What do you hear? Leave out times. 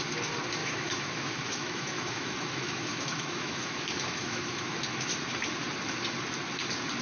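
Steady rain falling, with many separate drops ticking irregularly over the even hiss.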